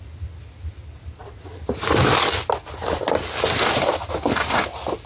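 A dog sniffing and snuffling right at the microphone: a run of loud, irregular, noisy snuffs and rustles lasting about three and a half seconds.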